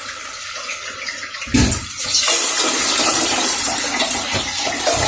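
Water poured from a glass into rice in an aluminium pressure cooker, measuring the cooking water. A single sharp knock about one and a half seconds in, then a steady splashing pour.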